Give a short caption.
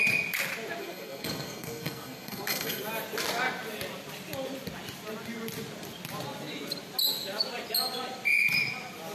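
Volleyball being bounced and struck on a sports-hall court, with players' indistinct voices and calls echoing in the hall. A few short high squeaks are heard along the way.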